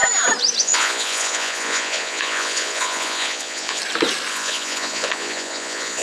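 Dakgalbi sizzling on a round griddle pan, with clicks and scrapes of a utensil stirring the chicken and cabbage. A few high whistled chirps sound in the first second.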